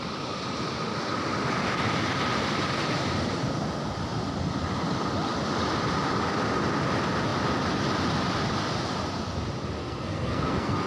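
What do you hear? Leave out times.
Ocean surf breaking and washing up a sandy beach, a continuous rush of water that swells and eases with the waves.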